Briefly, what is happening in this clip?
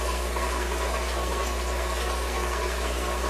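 Steady low electrical hum with a faint even hiss, unchanging throughout: the background noise of the recording, with no other sound.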